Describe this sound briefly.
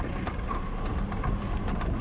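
Steady low rumble of wind and rolling noise from a bicycle ride on a concrete path, picked up by a camera mounted on the moving bike, with a few brief clicks scattered through.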